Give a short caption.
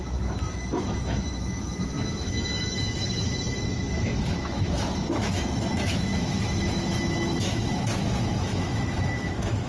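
DC Streetcar tram approaching and passing close by, its low rumble growing louder, with a thin steady wheel squeal.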